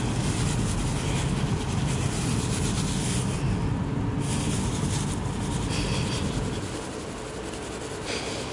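Long grass rustling and scratching as a cat rolls and paws in it and a hand ruffles the stalks. Under it is a low rumble that drops away about three-quarters of the way through.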